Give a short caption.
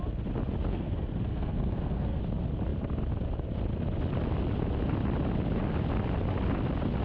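Steady wind rush on the microphone of a moving Honda Forza 350 scooter, mixed with the scooter's single-cylinder engine and tyre noise at an even cruising speed.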